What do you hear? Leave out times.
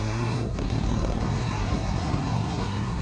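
Off-road motorcycle engine running hard on a dirt trail, its revs rising and falling as the rider opens and closes the throttle, heard on board together with heavy wind and track noise.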